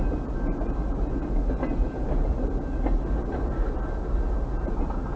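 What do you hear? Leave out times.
Pan Am Railways freight train of boxcars rolling past, a steady rumble of wheels on rail with a few faint clicks over a constant low hum.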